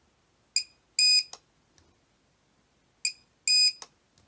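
Supercapacitor spot welder making two welds on a battery strip: each time the welder gives a short high beep, then a longer beep, then the weld fires with a sharp snap.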